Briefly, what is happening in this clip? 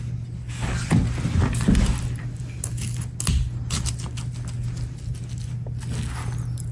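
A spoon stirring and mashing moist dog food in a stainless steel bowl, with irregular clinks and scrapes of the spoon against the metal, over a steady low hum.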